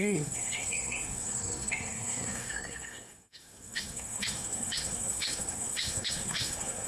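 Insects trilling in a steady high-pitched drone, with short bird chirps in the first half and a run of sharp, irregular clicks in the second half. A louder burst of noise comes near the end.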